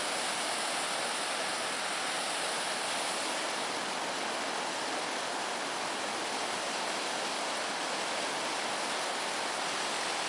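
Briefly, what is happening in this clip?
Floodwater rushing and churning through the breach in a collapsed river crossing: a steady, unbroken sound of fast-flowing water.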